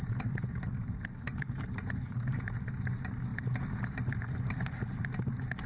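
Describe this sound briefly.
A vehicle running steadily, a loud low rumble that holds the same pitch and level throughout with no revving or gear changes.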